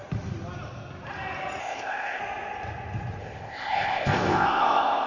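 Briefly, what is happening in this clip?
A futsal ball being kicked and bouncing on a hard indoor court, the knocks echoing in a large gym hall.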